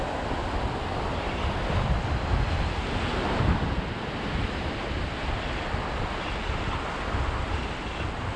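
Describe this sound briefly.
Small surf breaking and washing up a sandy beach, with wind buffeting the microphone in a low, uneven rumble.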